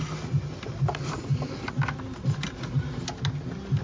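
Scattered sharp clicks and light plastic rattles of vacuum hoses and their fittings being handled and pushed on in a car's engine bay, over a faint low pulse about twice a second.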